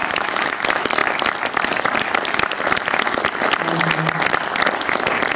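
Audience applauding, a dense, steady clapping throughout, with a voice heard briefly about four seconds in.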